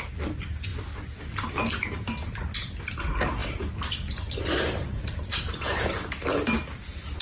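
Close-up eating sounds of bibimbap: wet chewing and mouth noises, with scattered light clicks of spoons against the bowls.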